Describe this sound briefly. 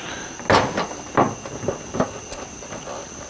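Knocks and taps of a Honda S2000's plastic front bumper cover being pushed and fitted into place.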